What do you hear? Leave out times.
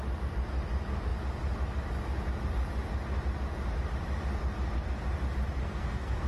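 GE diesel-electric freight locomotives running as they roll past, a steady low engine rumble with rail and wheel noise.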